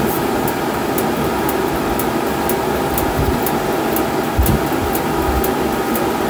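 Bat-rolling machine at work, its rollers turning an alloy bat under pressure: a steady hum with a light tick about twice a second.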